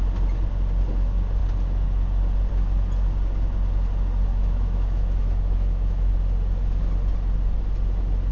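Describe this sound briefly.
Freightliner Cascadia semi-truck heard from inside the cab while driving at town speed: a steady low engine drone with road noise.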